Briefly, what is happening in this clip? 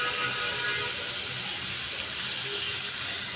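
Chickpeas sizzling in hot oil and fried spice paste in a karahi: a steady frying hiss.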